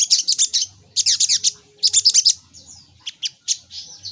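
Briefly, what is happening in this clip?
Sogok ontong, a sunbird, singing.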